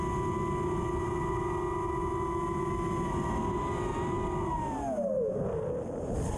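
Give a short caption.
FPV freestyle quadcopter's brushless motors and propellers whining at a high, steady pitch.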